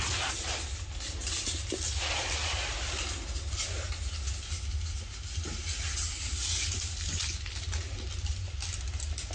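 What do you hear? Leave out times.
Crinkly gold foil tinsel on a cat wand toy rustling and crackling in short, irregular rustles as kittens bat and pull at it, over a steady low hum.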